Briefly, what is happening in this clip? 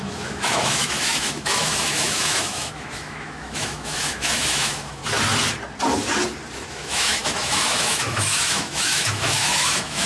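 Broom bristles brushing and scraping against bare wooden walls in a series of irregular strokes, sweeping down cobwebs.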